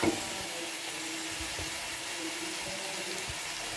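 Sliced onions and tomatoes frying in oil in a metal pot, a steady hiss. A spoon scrapes through them a couple of times at the very start.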